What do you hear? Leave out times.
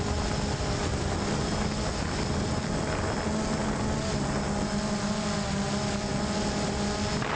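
DJI Phantom quadcopter's propellers and motors buzzing loudly, with a steady high whine.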